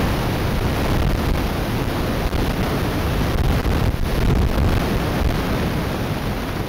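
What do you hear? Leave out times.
Wind buffeting the microphone: a loud, steady rushing that covers the other sounds.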